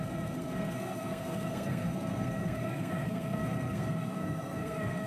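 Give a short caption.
Helicopter in steady flight, heard from inside the cabin: a constant drone of engine and rotor noise with a steady high whine over it.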